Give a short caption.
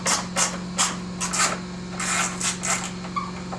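Metal hand tool clicking and clinking at irregular intervals while T27 Torx screws are backed out of a car's plastic front lock carrier, over a steady low hum. The loudest clink.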